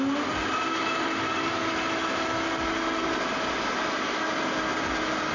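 Vitamix blender motor switched on, rising in pitch as it spins up, then running at a steady whine while it purees a thick onion, tomato and spice mixture.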